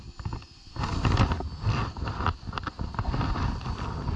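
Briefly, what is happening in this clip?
Wind rumbling on the microphone, with scattered knocks and footsteps on wooden deck boards.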